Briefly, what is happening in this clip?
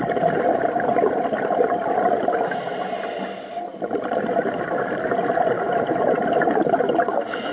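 A diver breathing through a scuba regulator: a short hiss on each inhale.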